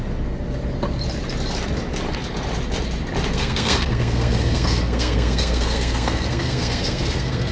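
Wire shopping cart rolling across a hard store floor: a steady low rumble from its wheels, louder for a few seconds past the middle, with light rattling clicks from the basket.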